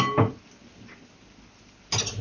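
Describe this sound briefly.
A metal spatula scraping and clanking against a frying pan while noodles are stirred, in several short bouts of clatter with pauses between.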